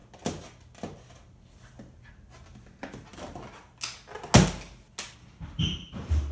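A balloon squeezed and handled, with a few light taps and crinkles, then one sharp pop about four and a half seconds in, the loudest sound; handling noises follow.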